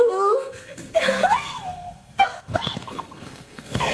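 A woman's voice crooning wordless 'u u u' sounds in several swooping rises and falls of pitch, a swooning, lovestruck moan.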